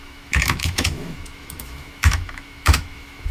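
Keystrokes on a computer keyboard: a handful of scattered key presses with pauses between them, the two loudest about two and two and a half seconds in.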